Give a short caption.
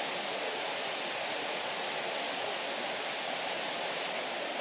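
Steady rush of a waterfall.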